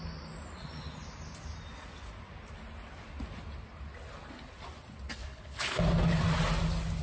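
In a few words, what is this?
splash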